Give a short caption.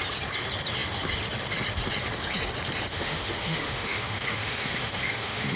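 A puppy digging in loose garden soil, its paws scraping and scattering dirt in a steady run of small scratches.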